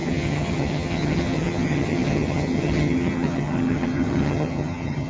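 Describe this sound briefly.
BNSF autorack freight train rolling past at track speed: a steady, loud rumble of steel wheels on rail from the passing rack cars.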